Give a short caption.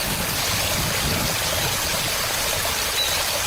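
Outdoor ambience fading in: a steady hiss and low rumble.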